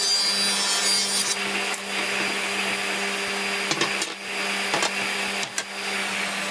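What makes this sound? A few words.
table saw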